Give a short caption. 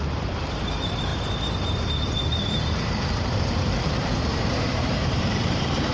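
City street traffic: a steady vehicle engine hum and road noise.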